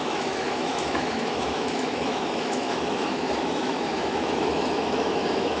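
Shark AV2501S robot vacuum running on a hardwood floor: a steady whir of its suction motor and brushes, with a few faint ticks.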